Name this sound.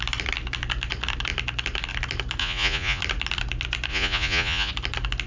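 mechanical keyboard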